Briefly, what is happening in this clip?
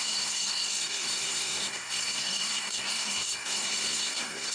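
Flexible-shaft rotary tool whining steadily at speed, its burr grinding on and off against the cast-aluminium Simson engine case as the surface is roughened, with short breaks in contact.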